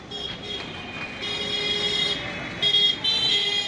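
Electric rickshaw's horn beeping three times, the first and last beeps close to a second long. Crowd hubbub runs underneath.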